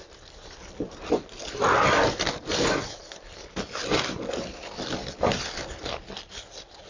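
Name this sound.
artificial flowers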